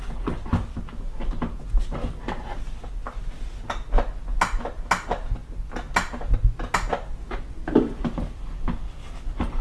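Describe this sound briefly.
Plastic clicks, knocks and clunks as an infant car seat is handled and pushed onto a pushchair frame's mounts.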